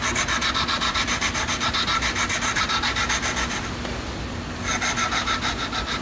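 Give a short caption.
Sandpaper on a straight leveling stick rubbed back and forth lengthwise over an electric guitar's metal frets, leveling the frets across the fretboard.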